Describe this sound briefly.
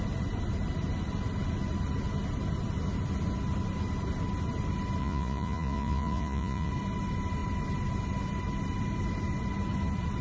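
Steady, loud aircraft engine noise heard from inside the cabin during a low flight, with a constant whine running through it.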